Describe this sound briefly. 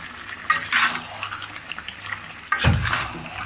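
Raw beef chunks being dropped into a karahi of spice paste fried until the oil has separated, the paste sizzling steadily. Several knocks and clatters as pieces land in the pan.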